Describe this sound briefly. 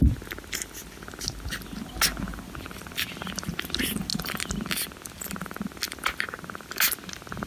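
Sixteen-day-old Sphynx kittens suckling at their mother, with many wet clicks and smacks over a low cat purr.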